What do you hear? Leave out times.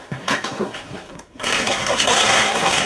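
Clattering, clinking knocks of hard objects.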